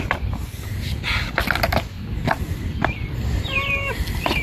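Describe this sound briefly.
Skateboard rolling on concrete, with sharp clacks of the deck and wheels striking the ground.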